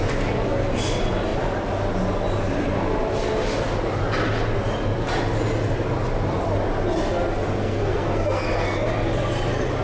Motorway service station, Downside, Cobham, Surrey, UK - Motorway service stations sound like swimming pools
Pausing at the service station on the M25 home, we were sitting having our coffees when I realised that the service station soundscape really reminded me of a huge swimming pool. The hum of electricity, the fraught children yelling, the huge expanses of glass reflecting all the sounds... ok the coffee-making sounds are less swimming-pool like but the din of many people in a large, reflective space was quite astounding. What a soup of noises. I drank my coffee and tuned in to the soup. Weirdly, you can't see the services at all on the aporee map; I think the satellite imagery predates this build. It feels very strange to overlay this very industrial, car-related racket onto a green field site. But I did double check the post-code and this is where the sound is. Maybe in thousands of years time aporisti will overlay this recording with the sounds of birds and trees once again.